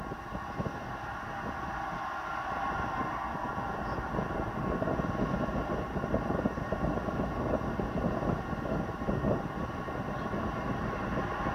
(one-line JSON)
{"title": "Galatas, Crete, on handrails of a pedestrian bridge", "date": "2019-05-02 13:40:00", "description": "contact microphones on a handrails of pedestrian bridge. very windy day", "latitude": "35.51", "longitude": "23.96", "altitude": "5", "timezone": "Europe/Athens"}